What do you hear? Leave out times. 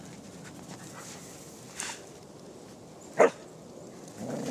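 Kelpie barking during rough play.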